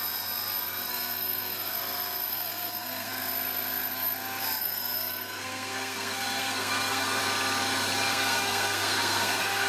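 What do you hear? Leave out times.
Wolf Precision Valve Refacer running: its motor hums steadily while the spinning grinding wheel grinds the face of a slowly turning exhaust valve, recutting it to a 30-degree face to remove a worn step.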